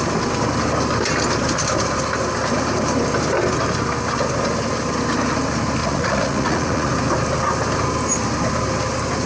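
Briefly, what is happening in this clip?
Tractor engine running steadily under load while pulling a reversible plough, heard from inside the cab, with scattered clicks and knocks from the plough working through the soil.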